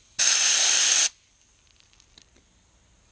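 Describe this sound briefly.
Compressed-air gun blasting air over a stripped metal fishing-rod reel seat in three bursts.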